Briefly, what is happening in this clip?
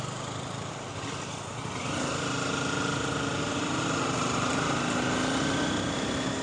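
Motorcycle on the move: heavy wind rush on the microphone with the engine running underneath.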